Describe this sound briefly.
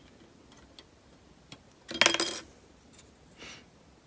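Small plastic parts of a 1/144 Gunpla kit clicking faintly as they are handled and fitted.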